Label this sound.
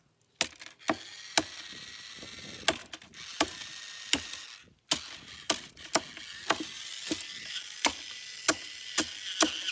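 hammer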